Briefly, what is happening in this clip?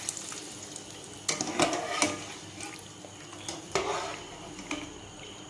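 Curry leaves frying in hot oil in a pot, sizzling, while a wire spider strainer scrapes and clinks against the pot as the leaves are scooped out.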